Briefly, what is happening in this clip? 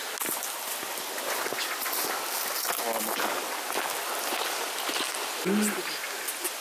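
Footsteps on a stony dirt path: irregular, uneven crunching steps, with a few brief faint voices in between.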